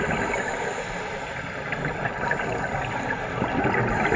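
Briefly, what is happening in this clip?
Underwater ambience of a scuba dive.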